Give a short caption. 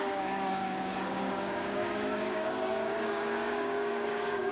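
Dwarf car racing engines running hard on a dirt oval, several overlapping engine notes, loud and steady with the pitch climbing slowly as the cars accelerate down the straight.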